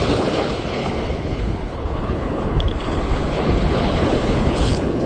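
Ocean surf breaking on a beach, with wind buffeting the microphone. A few light clicks come in the second half.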